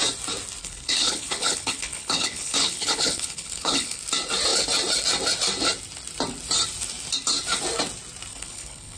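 Steel spatula scraping and clacking against a metal kadai in quick, irregular strokes as chopped onions and scrambled egg are stirred, with the sizzle of frying underneath. The stirring eases off near the end, leaving mostly the sizzle.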